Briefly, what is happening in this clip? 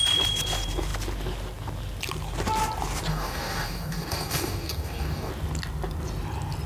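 Close-up eating sounds: crisp crunching bites into fried samosa pastry and chewing.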